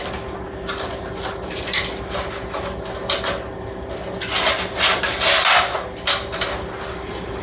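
Wooden tripod with brass fittings being folded and handled: scattered clicks and knocks of its legs and metal hardware, with a cluster in the middle and the loudest sharp knock a little past halfway.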